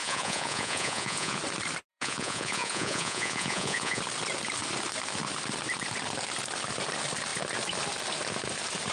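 Steady rain pattering, dense with small drop clicks; the sound cuts out for a moment about two seconds in.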